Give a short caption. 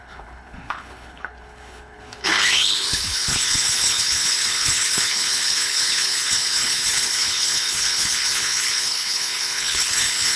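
Handful of light clicks.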